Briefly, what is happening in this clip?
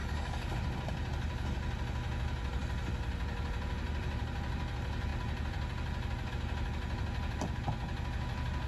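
Peterbilt front-loader garbage truck's engine idling steadily, with a low, even throb.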